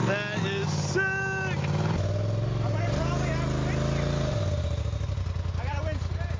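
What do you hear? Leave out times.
Turbocharged Polaris RZR side-by-side engine working at low revs as it crawls over a rock ledge, the revs changing a few times. Short voice calls come and go over it.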